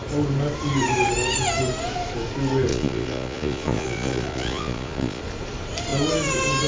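A young child's high, wavering cries, twice: once around one and a half seconds in and again near the end. Underneath, a man's low voice leads a prayer.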